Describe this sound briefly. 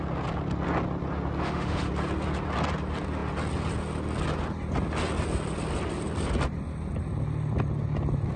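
Motorcycle engine running under way.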